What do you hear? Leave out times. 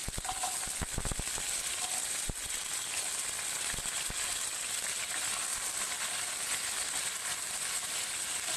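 Whole sambar onions (small shallots) sizzling in hot groundnut oil with mustard seeds in a frying pan, stirred with a wooden spatula.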